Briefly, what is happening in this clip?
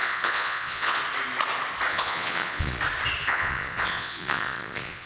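Table tennis rally: sharp clicks of the ball on bats and table.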